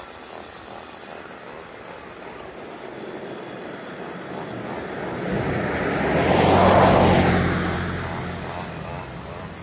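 Gas string trimmer running steadily, growing louder over several seconds as it comes close, loudest about seven seconds in, then fading as it moves away.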